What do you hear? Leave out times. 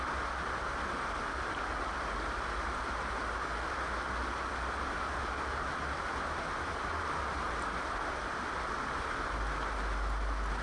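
Steady rushing of a shallow river running over rocks.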